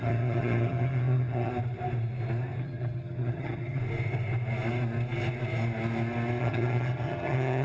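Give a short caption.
BMW E36 325's M50 inline-six race engine heard from inside the cabin under hard driving.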